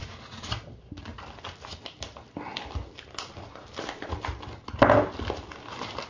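Padded paper mailer being slit with a scalpel and torn open by hand: crinkling and tearing paper, with a louder rustle about five seconds in.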